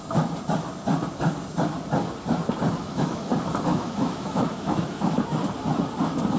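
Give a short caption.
Great Western 0-6-0 tank steam locomotives pulling a passenger train away, with exhaust chuffing over steady steam hiss.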